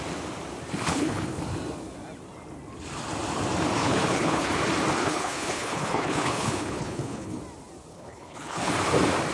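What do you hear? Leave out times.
Sea waves breaking and washing on the shore: three long surges of surf, each swelling up and falling back.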